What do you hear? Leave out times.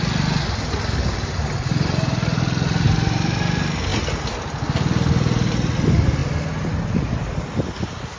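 Small motorcycle engine running close by in three long stretches, its note rising and easing between them.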